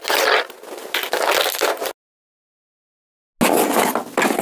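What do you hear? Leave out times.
A cardboard shipping box being cut and torn open by hand, with irregular bursts of scraping, tearing and rustling as flaps are pulled back and smaller product boxes are drawn out.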